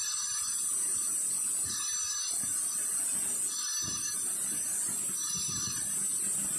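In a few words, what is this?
angle grinder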